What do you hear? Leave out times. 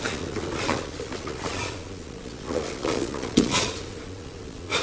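Short sharp exhaled breaths and the snap of cotton karate uniforms from two karateka, roughly one with each block, punch and kick of a stepping combination, over a low steady hum.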